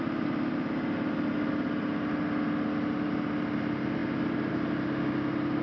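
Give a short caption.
Diesel engine of a 1992 Vögele Super 1502 wheeled asphalt paver idling steadily.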